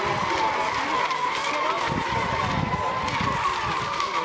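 Several electric RC racing boats running flat out, with a steady, slightly wavering high-pitched motor and propeller whine over the hiss of spray.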